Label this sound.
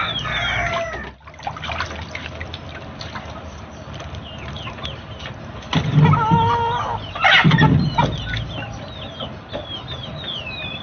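rooster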